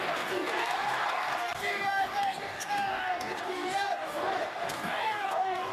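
Sound of a basketball game on the court: a basketball bouncing on the hardwood floor with sharp thuds, sneakers squeaking, and players' and spectators' voices mixed underneath.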